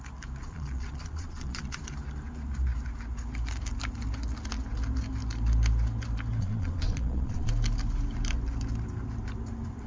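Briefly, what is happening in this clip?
Guinea pigs munching lettuce leaves close to the microphone.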